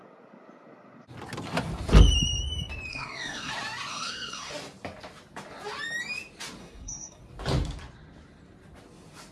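Hinged entry door of a small post office being opened: a clack from the lever handle and latch about a second in, then a long squeaky squeal from the door as it swings, wavering down and back up in pitch. A second thud comes near the end.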